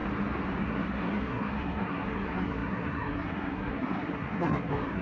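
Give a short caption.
Odakyu 2000 series electric train heard from inside the car while running at a steady speed: steady wheel-on-rail rolling noise with a low, even motor hum.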